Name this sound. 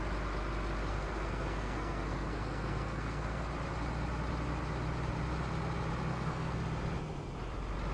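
truck engine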